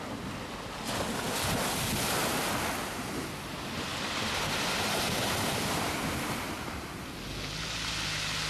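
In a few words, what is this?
waves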